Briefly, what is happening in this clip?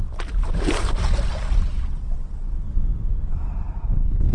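Wind buffeting the microphone in an open boat, a steady low rumble, with several short noisy bursts on top.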